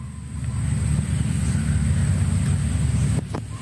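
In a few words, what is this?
bulbul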